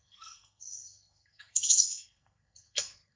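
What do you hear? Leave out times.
Newborn macaque giving high, bird-like contact calls for its mother.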